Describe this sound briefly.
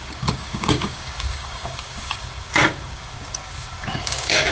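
A few sharp clicks and taps of small plastic mount parts and a screwdriver being handled on a wooden desk.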